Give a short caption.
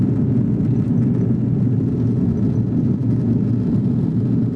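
Steady drone of an airliner in flight heard from inside the cabin, jet engines and rushing air, during its descent to land.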